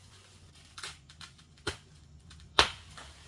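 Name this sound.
bamboo strikes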